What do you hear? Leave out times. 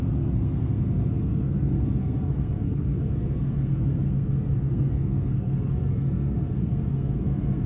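Cabin noise of a Boeing 787-9 at climb power: the steady low rumble of its Rolls-Royce Trent 1000 engines and the airflow past the fuselage, heard from a seat by the wing. Faint higher tones come and go over it.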